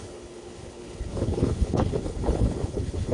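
Wind buffeting the microphone: a low, uneven rumble that grows louder about one and a half seconds in.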